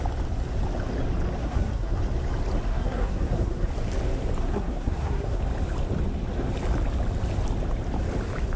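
Steady wind rumbling on the microphone at the lakeshore, a loud low buffeting with a few faint scattered ticks over it.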